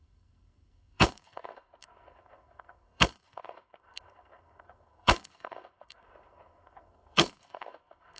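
Five shots from a Taurus Tracker .44 Magnum revolver loaded with .44 Special 200-grain rounds, fired at a slow, even pace about two seconds apart. Each sharp report is followed by a short echo.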